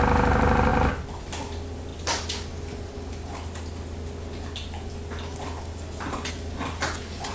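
Small airbrush air compressor running with a steady motor hum, cutting off about half a second in. After that only a faint low hum and a few light taps remain.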